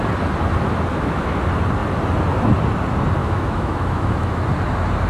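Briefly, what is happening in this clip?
Bombardier CRJ regional jet's twin rear-mounted turbofans landing: a steady jet rush with a whine that falls slowly in pitch.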